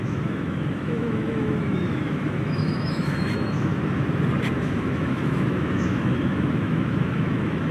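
Steady low rumbling background noise that holds at an even level throughout, with no clear separate events.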